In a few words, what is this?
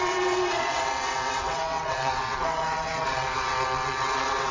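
air horn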